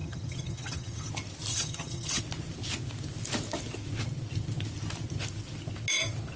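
Small clicks and rustles of table eating: a fork picking through salad in a bowl and a paper tissue handled while wiping sticky hands. One louder, sharp, crackly clatter comes about six seconds in, over a steady low hum.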